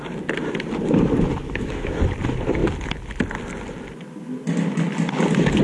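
Handling and rustling noise on a body-worn action camera as a ghillie-suited player moves over rubble, with scattered sharp clicks through it. Near the end the camera jolts and tumbles as it falls off.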